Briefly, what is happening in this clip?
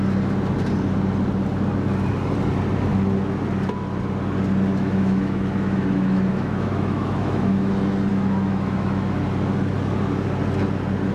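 Husqvarna YTH22V46 lawn tractor's V-twin engine running steadily under load, its mower deck cutting through tall grass and brush.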